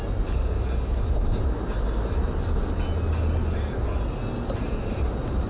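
Steady low rumble of tyre and road noise with engine drone from a car cruising on a highway, heard from inside the cabin.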